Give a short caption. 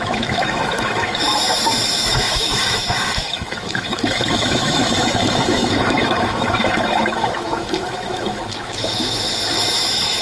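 Scuba diver breathing through a regulator underwater.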